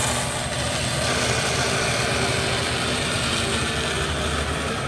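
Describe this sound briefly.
Bandsaw running with its blade cutting a long, shallow scarf bevel along a wooden chine strip held in a jig.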